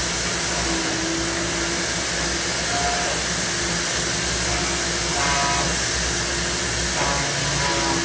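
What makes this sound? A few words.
electric motor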